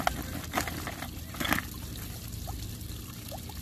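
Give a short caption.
Water trickling and pouring into a backyard pond, with several short sharp knocks.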